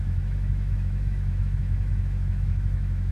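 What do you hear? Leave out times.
2006 Corvette Z06's 7.0-litre LS7 V8 idling steadily, heard from inside the cabin as a low, even rumble.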